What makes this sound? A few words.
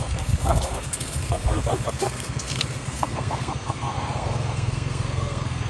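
chicken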